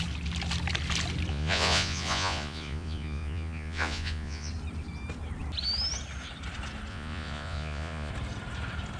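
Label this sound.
bird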